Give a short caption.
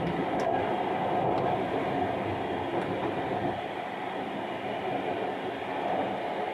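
Sunrise Izumo sleeper train running, heard from inside a sleeper compartment: a steady rumble and rattle of the moving train.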